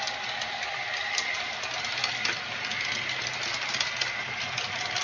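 Model railway trains running on the layout: a steady motor hum and rolling noise with scattered light clicks.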